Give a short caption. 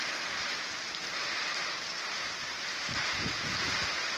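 Heavy rain falling in a squall-line thunderstorm: a steady hiss that swells and eases with the gusts.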